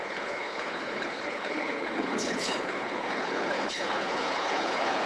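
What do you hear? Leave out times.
Class 156 Sprinter diesel multiple unit arriving and running past close by.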